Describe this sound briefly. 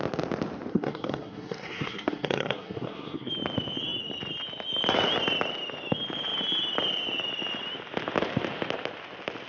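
Fireworks and firecrackers going off together in a dense, continuous crackle of many small bangs.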